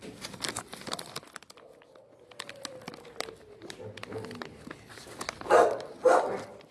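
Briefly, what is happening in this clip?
A dog whining and moaning.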